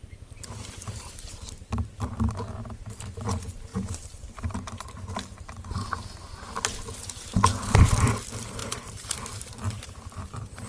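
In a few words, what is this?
rustling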